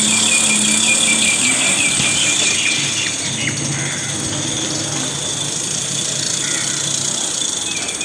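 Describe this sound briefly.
Electric bicycle's 36 V rear hub motor spinning up and running with a steady hum, powered straight from a solar panel with no battery fitted.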